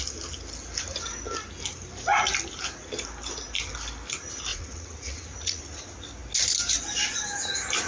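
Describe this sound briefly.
Close-up eating sounds: chewing and crunching of potato chips and a sloppy joe sandwich, irregular crunches and mouth clicks, with a few sharper, louder clicks.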